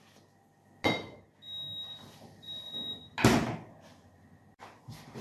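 Refrigerator door being shut and opened again: a click about half a second in, two short high tones, then the door closing with a thud a little past halfway, and softer knocks as it is pulled open near the end.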